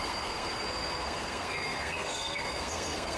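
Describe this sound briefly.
Forest ambience: a steady, high-pitched insect drone over an even hiss.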